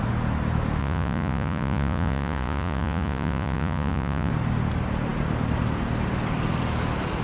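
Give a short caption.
A train passing on rails.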